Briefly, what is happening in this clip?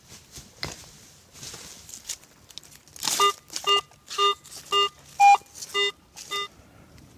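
Garrett AT Pro metal detector sounding a target.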